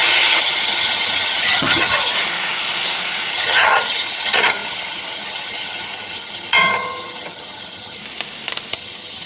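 Diced potatoes and ham sizzling in a cast iron skillet while a spatula stirs and scrapes through them. The sizzle is loudest at first and dies down, with scraping strokes around one and a half and three and a half seconds in and a ringing clink about six and a half seconds in.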